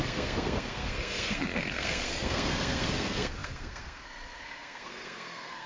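Kawasaki Z900's inline-four engine running on the move under loud rushing wind and road noise. About three and a half seconds in it drops to a quieter, steadier engine sound as the bike slows.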